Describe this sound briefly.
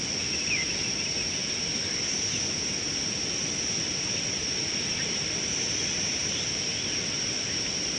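Steady insect chorus: a continuous high-pitched trill from many insects, with a few faint short bird chirps now and then.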